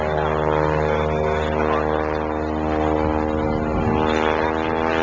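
Piston-engine propeller airplane flying, its engine and propeller drone holding a steady pitch.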